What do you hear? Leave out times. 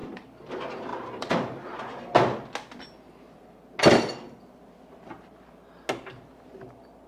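Hardware and tools handled at a workbench: about six sharp clacks and knocks with rustling in between.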